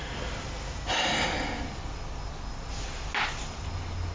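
A person's short breath out about a second in, then a single sharp click near the end, after which a faint low hum sets in.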